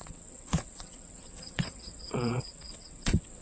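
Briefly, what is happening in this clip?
Insects droning steadily with a high, even tone, joined at times by a fast, evenly pulsed chirping.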